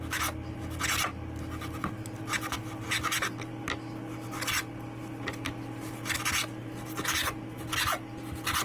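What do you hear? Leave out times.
Chef's knife slicing raw beef on a wooden cutting board.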